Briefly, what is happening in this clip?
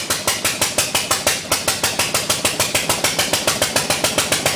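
A 1946 Wisconsin model AHH single-cylinder, air-cooled engine running, its single cylinder firing in a fast, even beat.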